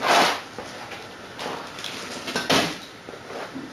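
Clutter and broken scenery being shifted on a model railway baseboard: a scraping sweep about half a second long at the start, light rustling, then a sharp knock a little before three seconds in as something is set down.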